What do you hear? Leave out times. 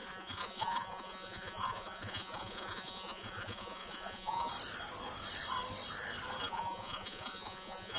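Night chorus of crickets trilling steadily in a high band.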